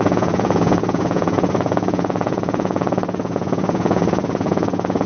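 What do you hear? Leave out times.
Helicopter in flight, heard from aboard: continuous rotor and engine noise.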